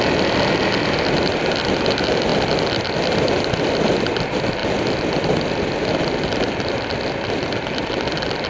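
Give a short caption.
Buell 1125R motorcycle with its V-twin engine running steadily at highway cruising speed. Wind rushes over the microphone along with road noise.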